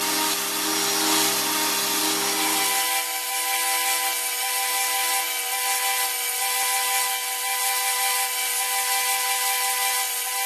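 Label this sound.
belt grinder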